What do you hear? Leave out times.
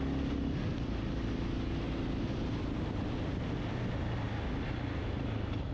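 Yamaha XT 600's single-cylinder four-stroke engine running as the motorcycle is ridden, the revs rising and falling repeatedly with throttle and gear changes.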